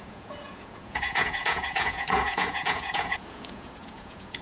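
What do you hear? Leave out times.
Chef's knife chopping parsley on a wooden cutting board.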